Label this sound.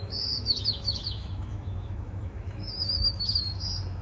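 bird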